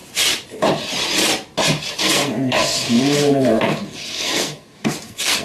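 Trowel scraping and smoothing mortar over Kerdi waterproofing band on cement board, in a series of scraping strokes with one longer stroke about two seconds in. A short voiced hum is heard midway.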